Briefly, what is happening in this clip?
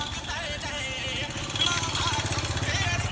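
A motorcycle engine passing close by.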